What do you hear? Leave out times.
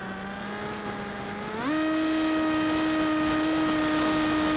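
The AXN RC plane's electric motor and propeller, heard from the onboard camera.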